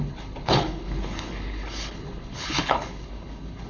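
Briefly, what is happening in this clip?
Magic: The Gathering cards handled on a tabletop.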